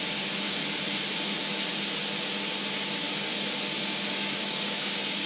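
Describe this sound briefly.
Liquid sizzling steadily in a black steel pan on an electric hob: a continuous even hiss, with a faint steady hum underneath.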